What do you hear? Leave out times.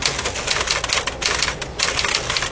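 Typewriter keys clacking in a rapid, continuous run.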